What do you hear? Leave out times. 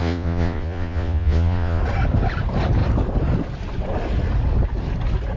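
Wind buffeting the microphone on a boat, with choppy water sloshing against the hull.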